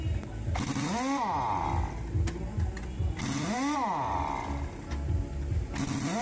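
Pneumatic impact wrench on a truck-trailer wheel, fired in three short bursts about two and a half seconds apart. Each burst is a hiss of air with a whine that rises and then falls as the tool spins up and winds down. A motor runs with a low throb underneath.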